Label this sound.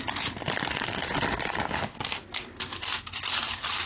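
plastic bag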